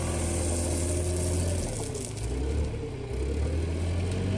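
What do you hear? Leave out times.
Compact wheel loader's engine running and revving up and down repeatedly as it lifts and manoeuvres.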